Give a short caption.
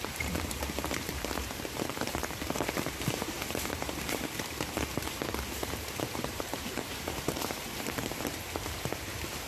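Steady rain falling, a dense even hiss with many separate drops ticking sharply close by.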